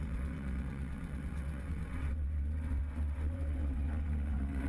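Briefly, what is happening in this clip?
Takeuchi TL26 compact track loader's diesel engine heard from inside the open cab: running steadily at low revs.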